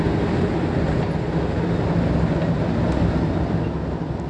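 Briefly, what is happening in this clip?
Class 56 diesel-electric locomotive's Ruston-Paxman V16 engine running with a deep, steady note as the locomotive moves slowly along the platform, with a few sharp wheel-on-rail clicks.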